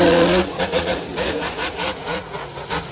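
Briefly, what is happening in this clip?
Monster truck engine revving hard.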